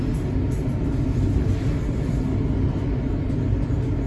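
Nippon Elevator rope-traction passenger car travelling down, heard from inside the car as a steady low rumble.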